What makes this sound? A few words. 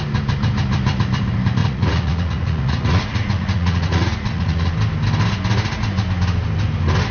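snowmobile engine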